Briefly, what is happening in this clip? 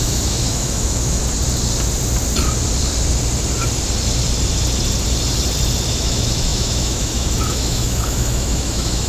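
Steady high-pitched chorus of insects in summer vegetation, swelling and fading slightly, over a low rumble, with a few faint short chirps.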